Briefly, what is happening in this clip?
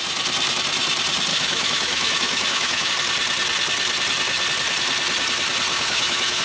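IBM 1403 impact line printer printing continuously at speed, a loud, dense, cacophonous mechanical chatter, while it runs the powers-of-2 demonstration printout.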